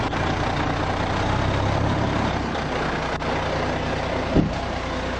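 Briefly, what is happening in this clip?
Fire engine's diesel engine running close by as the truck moves off alongside, slowly fading as it goes.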